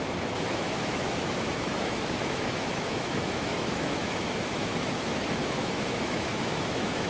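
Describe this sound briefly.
Creek water rushing through a narrow granite channel.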